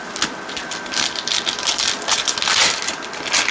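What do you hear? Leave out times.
Foil wrapper of a Panini Prizm World Cup trading-card pack crinkling as it is handled and torn open.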